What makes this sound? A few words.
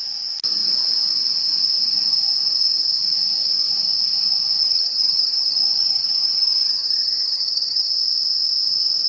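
insects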